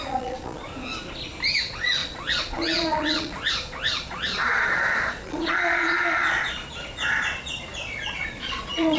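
Crows cawing, with two long harsh caws near the middle, among busy chirping of smaller birds.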